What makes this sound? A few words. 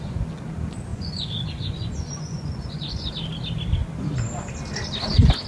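bird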